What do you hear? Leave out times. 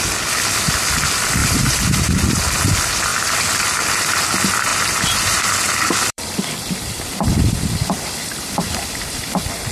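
Kitchen knife slicing carrot and cucumber on a thick wooden log chopping block.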